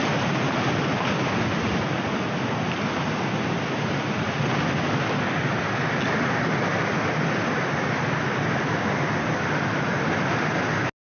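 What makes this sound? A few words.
wind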